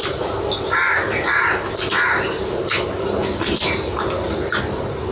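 A crow cawing three times in quick succession about a second in, and once more at the end, over soft lip smacks and clicks of people eating rice and curry by hand from plates.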